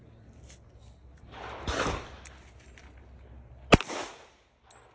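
.22 Magnum handgun fired: a single sharp crack about four seconds in, with a short ring after it. A duller gunshot report comes just before two seconds in.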